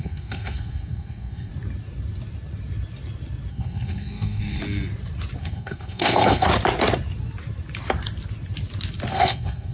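Cardboard and plastic packaging crackling and rustling as it is pulled off a new bike. There is a short burst of crackles about six seconds in, then a few scattered clicks.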